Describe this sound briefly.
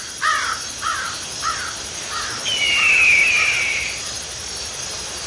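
Countryside ambience fading in: a steady high-pitched insect drone with birds calling over it, in runs of short repeated chirps and a few longer warbling calls.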